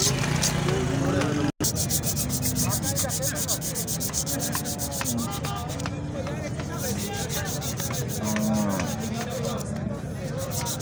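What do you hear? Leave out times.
A hand saw blade cutting through a cow's horn in fast, regular back-and-forth strokes, a dry rasping sound.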